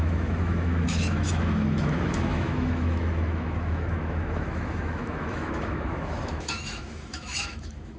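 A low steady rumble that fades out about four and a half seconds in, with a few light metal clicks against the griddle plate, the last of them near the end.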